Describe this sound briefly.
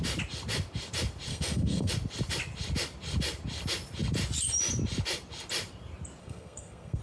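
Rapid, forceful bhastrika/kapalabhati pranayama breathing through the nose.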